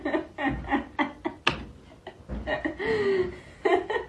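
A woman laughing in a run of short bursts with brief pauses between them.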